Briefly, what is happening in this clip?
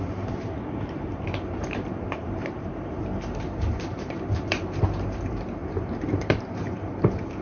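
Cats crunching dry kibble: irregular crisp crunches and clicks, several at a time.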